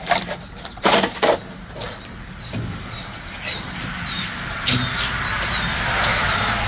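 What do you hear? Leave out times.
Scattered knocks and clatters.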